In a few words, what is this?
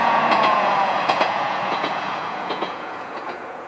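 diesel train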